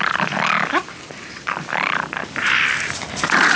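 Foxes snarling and growling over a carcass in a series of short, rough calls, the loudest near the end.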